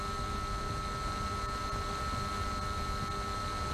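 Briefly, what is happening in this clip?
FPV model plane's motor and propeller running steadily in flight: an even whine of several steady tones over heavy wind rumble on the onboard camera's microphone.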